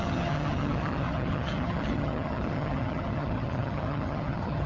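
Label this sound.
telehandler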